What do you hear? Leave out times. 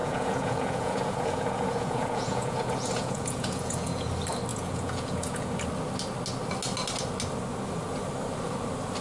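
Small saucepan of nameko mushroom soup simmering, the bubbling slowly dying down, with scattered clinks and scrapes of a metal ladle and a spatula against the pot and a ceramic bowl.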